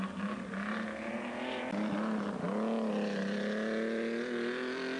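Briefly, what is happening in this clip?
Several speedcar engines revving together as a pack of speedcars races on a dirt track, their pitches rising and falling against one another.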